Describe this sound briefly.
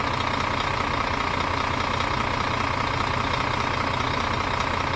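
Scania Omniexpress coach's diesel engine idling steadily, heard close up at the open engine bay, with an even rapid pulse and light diesel clatter.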